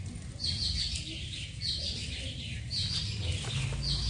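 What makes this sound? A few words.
bird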